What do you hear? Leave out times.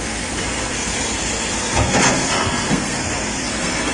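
Heavy diesel engines of a truck and an excavator running steadily while a large marble block is loaded.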